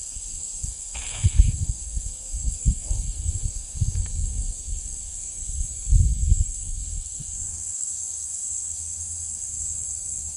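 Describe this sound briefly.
Steady high-pitched drone of summer insects.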